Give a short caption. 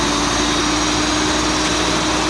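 Mack Granite garbage truck's diesel engine running steadily with a constant droning tone, with no rise or fall in speed, while it powers the truck's crane.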